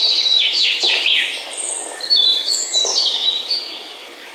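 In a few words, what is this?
bird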